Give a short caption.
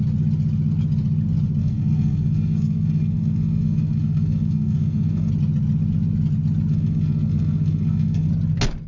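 Ford Mustang V8 idling steadily.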